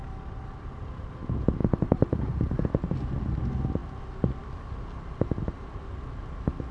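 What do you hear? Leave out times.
Low rumble and buffeting of wind and road noise from moving along a street, full of short low knocks.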